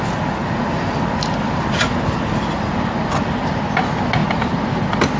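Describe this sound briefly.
Irregular clicks and knocks of hard plastic parts and a screwdriver being handled as the case of a 1979 Tomy Hit and Missile handheld game is closed up and its red knob fitted.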